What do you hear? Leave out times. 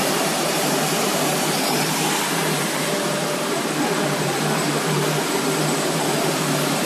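Automatic folder-gluer for corrugated cardboard boxes running steadily, its belts and rollers carrying blanks through: an even mechanical whirr with a low hum and a faint high whine.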